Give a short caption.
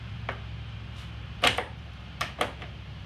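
Ratchet wrench clicking as bolts are unscrewed.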